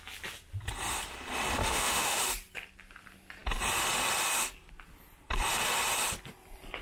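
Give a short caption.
A knock.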